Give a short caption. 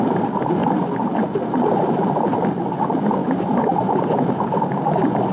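Steady, muffled underwater water ambience.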